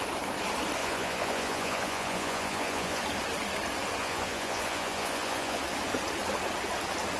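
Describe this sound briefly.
Shallow stream running over rocks in a small riffle: a steady, even rush of water.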